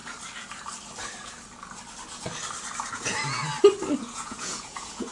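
Toothbrush scrubbing teeth, a steady brushing with a brief vocal sound partway through.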